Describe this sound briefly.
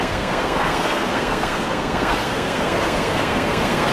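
Shallow ocean surf washing steadily, with wind buffeting the microphone.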